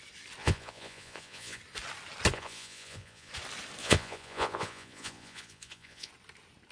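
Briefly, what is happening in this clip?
A digging tool chopping into soil around a bamboo shoot: irregular sharp strikes, with loose earth and dry leaves crumbling and scraping between them.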